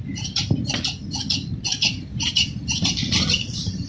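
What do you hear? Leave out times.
Fabric scissors cutting through folded striped pajama cloth.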